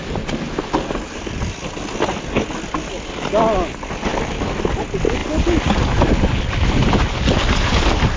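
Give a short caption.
Wind buffeting the microphone of a camera riding on a titanium hardtail mountain bike as it rolls down a dirt and rock singletrack, with tyre noise and small rattles and knocks from the bike over the bumps.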